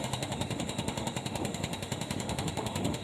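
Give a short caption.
Fishing boat's engine running steadily, a rapid, even pulsing that keeps the same speed throughout.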